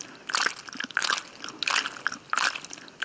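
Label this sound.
gum chewing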